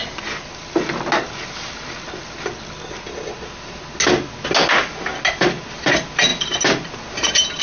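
Metal clinks and clicks of a flat steel flywheel puller plate and its bolts being handled and taken off a 23cc engine's flywheel. A couple of light clicks come first, then a quick run of sharper clinks from about halfway in, a few of them ringing briefly.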